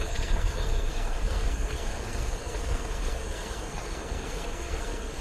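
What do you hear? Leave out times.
Steady low rumble and road noise of a bicycle being ridden.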